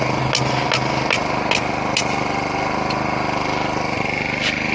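A run of sharp hammer-like knocks, about two and a half a second, five of them, stopping a little after two seconds in; under and after them a faint steady engine-like hum.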